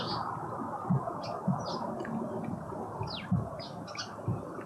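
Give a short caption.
Small birds chirping in quick, short high notes, faint and irregular.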